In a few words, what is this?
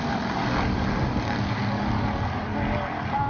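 race car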